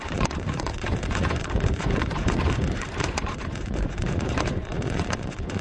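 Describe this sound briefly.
Wind buffeting the microphone of a bike-mounted camera, with a constant rattle of short clicks and knocks and a low rumble as the mountain bike rolls over a bumpy dirt-and-grass track.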